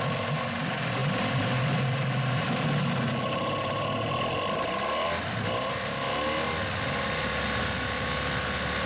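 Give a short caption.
Johnson 15 hp outboard motor running steadily in a test tank, its speed wavering slightly; late on, the propeller churns the tank water and adds a lower rumble. It is being run with its thermostat removed, to check its running temperature and whether it still steams.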